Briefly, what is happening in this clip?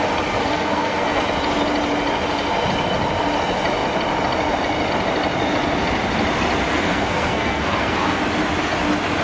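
Container freight train passing, the steady, unbroken noise of its wagons rolling on the rails.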